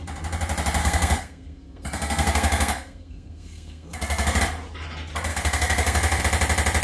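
Corded electric chiropractic adjusting instrument firing rapid strings of taps against the patient's back. It runs in four bursts, the last and longest about two seconds.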